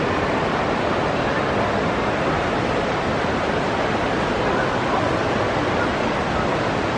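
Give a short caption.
Steady, even wash of indoor water-park ambience: distant crowd voices and splashing pool water blended together.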